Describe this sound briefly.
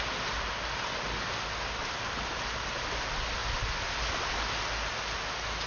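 Small, gentle sea waves washing steadily onto a flat sandy shore.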